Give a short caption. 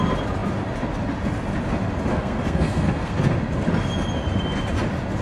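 Freight train of tank cars rolling steadily past: a continuous rumble of steel wheels on rail with repeated clicking over the rail joints and a few brief, faint wheel squeals.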